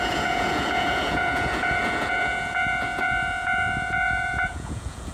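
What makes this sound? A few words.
level crossing bell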